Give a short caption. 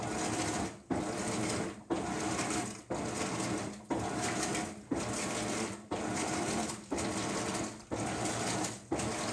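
Maytag MVWX655DW1 top-load washer agitating a load of dish towels on its Deep Water Wash cycle.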